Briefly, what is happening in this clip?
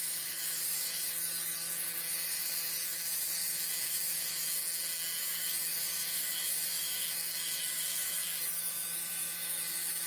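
Pneumatic air pen (air scribe) buzzing steadily as its tip chips rock away from around an ammonite, with a high hiss over it.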